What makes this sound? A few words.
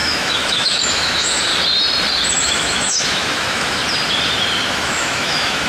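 birds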